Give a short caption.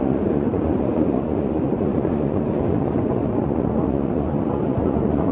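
Steady wind rushing over the microphone on open tidal flats, an even noise with no distinct hoofbeats or other events.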